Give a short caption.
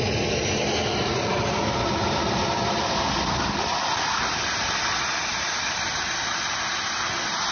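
Miniature jet turbine engine of a large radio-controlled jet starting up.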